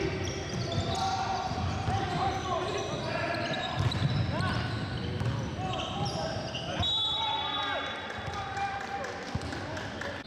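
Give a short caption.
A basketball bouncing on a hardwood gym floor during play, with players' voices calling out, all echoing in a large gym.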